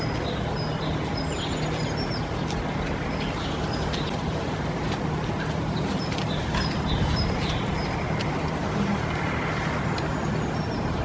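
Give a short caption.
Steady low outdoor rumble with a faint hum, and small birds chirping in short, high notes scattered through it; no goat bleats stand out.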